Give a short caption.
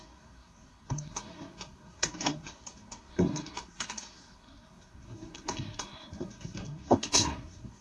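Metal paint tin and the clamp band round its lid being handled with a hand tool: a run of irregular metallic clicks and knocks.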